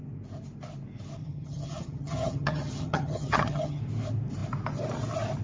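Wooden spatula stirring and scraping crushed vermicelli as it fries in butter in a nonstick pan: a dry rasping in short, irregular strokes, about two or three a second.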